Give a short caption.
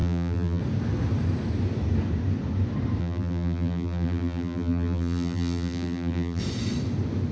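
Freight train cars rolling past underneath: a steady heavy rumble of steel wheels on rail.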